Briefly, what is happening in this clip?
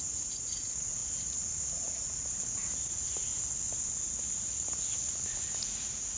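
Steady high-pitched chorus of insects, with a few faint clicks and knocks.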